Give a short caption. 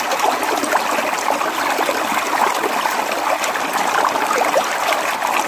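A shallow rocky stream running.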